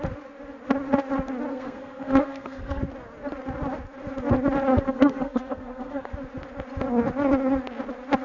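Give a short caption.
Honeybees buzzing in a crowd around an opened hive: a steady, slightly wavering low hum, broken by frequent sharp knocks and bumps.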